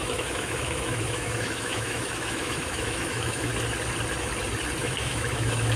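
Beef mince and capsicum curry bubbling steadily in a wok as it simmers.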